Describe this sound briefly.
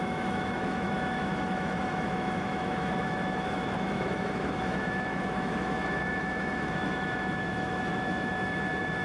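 Cabin noise of a Eurocopter EC120 Colibri helicopter in flight: its Turbomeca Arrius 2F turboshaft engine and rotors running steadily, with a constant whine of several high tones over a low drone.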